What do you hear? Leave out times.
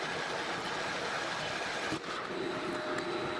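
Metal lathe running and boring the inside of a large steel drill-pipe piece, with steady cutting noise.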